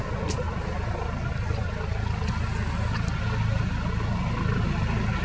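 Airbus H145 helicopter air-taxiing low over a runway: a steady rotor thrum over the hum of its turbines, growing slightly louder.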